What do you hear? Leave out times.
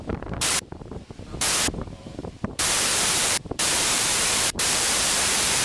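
Strong wind gusts blasting the microphone and overloading it into a harsh, static-like hiss.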